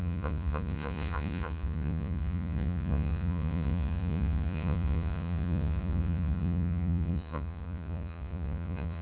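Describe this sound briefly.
Busy street ambience with a steady low traffic rumble.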